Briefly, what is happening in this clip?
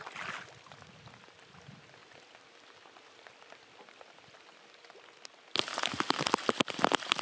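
Heavy rain falling on a lake's surface, a dense, steady patter of drops.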